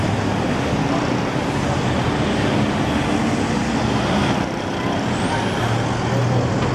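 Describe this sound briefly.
City street traffic: engines of cars, taxis, tuk-tuks and motorbikes running and passing over a steady hum of road noise, with people's voices mixed in.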